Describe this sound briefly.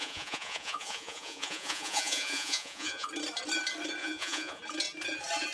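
Large Krampus cowbells clanging and jangling as costumed Krampus move about.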